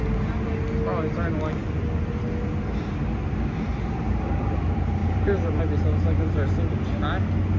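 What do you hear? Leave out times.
Kinkisharyo P3010 light rail car running along the track, heard from inside the passenger cabin: a steady rumble.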